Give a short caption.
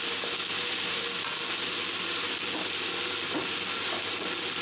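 Shrimp, sliced onion and garlic sizzling steadily in hot oil in a wok, with a wooden spatula stirring and scraping.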